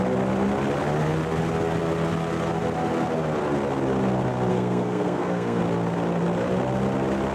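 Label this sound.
airboat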